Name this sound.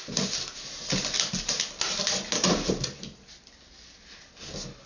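packing tape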